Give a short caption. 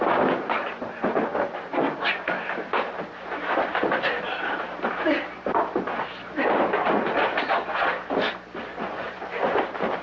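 Fistfight in an old film soundtrack.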